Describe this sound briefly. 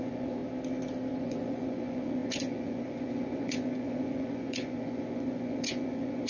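Small, sharp metallic clicks at irregular intervals as a key on a keyring is worked into a cutaway lock cylinder and the metal parts are handled, with a faint steady hum underneath.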